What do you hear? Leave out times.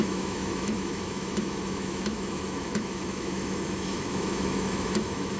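DADO dental laser welder firing pulse after pulse as it welds a fine wire onto a metal orthodontic molar band.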